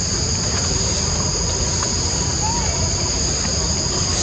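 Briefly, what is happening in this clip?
Steady high-pitched drone of forest insects, held as two constant tones, over a constant low rumble.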